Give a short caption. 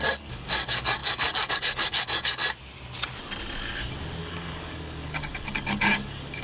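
Small round file rasping back and forth across the spine of a steel knife blade, forged from a farrier's rasp and still annealed, clamped in a vise, cutting scallop notches. The filing comes in several runs of quick strokes with short pauses between, and a high ringing note from the steel in the longer runs.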